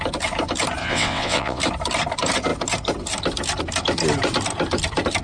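Socket ratchet clicking rapidly and steadily as it backs out the 13 mm bolt of a rear anti-skid (ABS) bracket.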